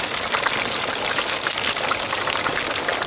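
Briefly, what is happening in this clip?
Whole country chickens deep-frying in hot sesame (gingelly) oil.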